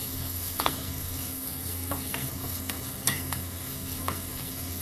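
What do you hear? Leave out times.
Bell peppers, green chilies and onion sizzling in oil in a stainless steel frying pan while a wooden spatula stirs them, with scattered scrapes and taps of the spatula on the pan.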